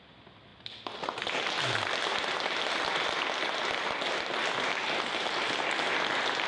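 After a moment of quiet, an audience starts applauding about half a second in and keeps clapping steadily.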